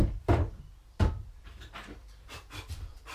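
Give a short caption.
Someone rummaging through workshop storage.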